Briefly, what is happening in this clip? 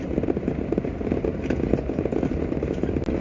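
Car driving slowly, heard from inside the cabin: a steady low rumble of engine and tyres on the road, with frequent small knocks and rattles.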